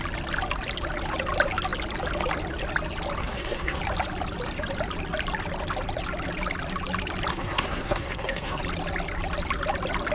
Mont-Saint-Guibert, Belgique - Ornoy stream
The Ornoy stream, a very small river coming from the fields.
Mont-Saint-Guibert, Belgium, 3 June 2016, 19:40